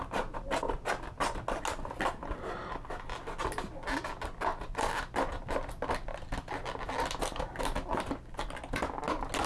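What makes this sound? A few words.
scissors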